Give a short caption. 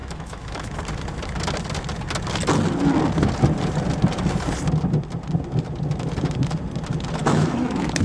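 Rain falling on a car's roof and windscreen in a thunderstorm, with many sharp drop impacts over a steady low hum from the vehicle.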